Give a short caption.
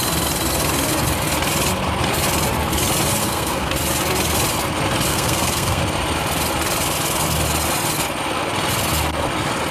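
A small engine running steadily, a loud, even noise with a fluctuating low rumble.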